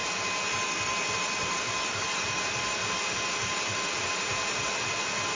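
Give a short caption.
Kenwood stand mixer running steadily, its whisk beating egg whites in a steel bowl into meringue. The motor's steady hiss carries a constant whine on top.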